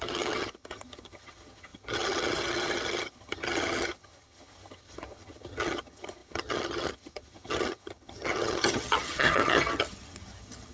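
Household electric sewing machine stitching a test seam in short stop-start runs, the longest about a second and a half, after its broken plastic parts were glued back on. In the last few seconds, sharp clicks and rustling take over.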